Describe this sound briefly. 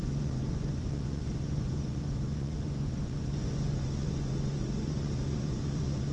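Helicopter running steadily in flight, its engine and rotors making a constant low hum with a steady hiss above it.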